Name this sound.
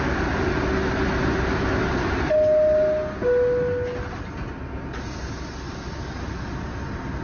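subway train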